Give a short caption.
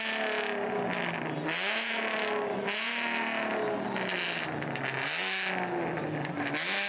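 Car engine revved hard over and over.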